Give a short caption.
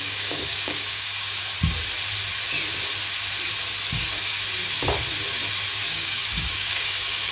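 Ground-meat köfte patties frying in a nonstick pan: a sizzle that starts faint and grows steadily louder as more patties are laid in, with occasional soft knocks as each is set down.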